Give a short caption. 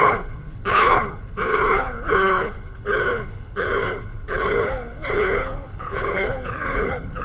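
Lioness roaring.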